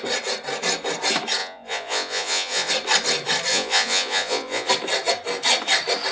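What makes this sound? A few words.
hacksaw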